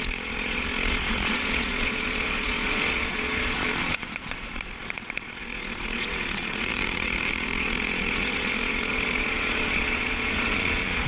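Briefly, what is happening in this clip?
Racing go-kart engine at full throttle, heard on board.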